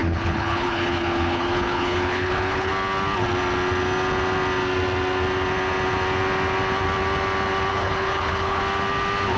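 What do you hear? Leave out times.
Onboard sound of a Shortcar race car's motorcycle engine running hard at high revs.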